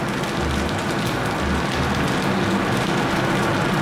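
Whole chicken coated in spice paste sizzling steadily on a pan over low heat, with one light click near the end.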